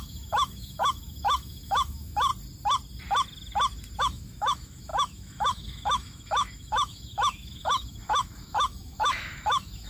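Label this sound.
waterhen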